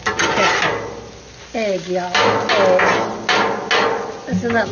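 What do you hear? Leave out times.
Metal spatulas scraping and clacking on a flat-top griddle, chopping and turning scrambled eggs in repeated quick strokes, over the steady sizzle of egg frying on the hot steel.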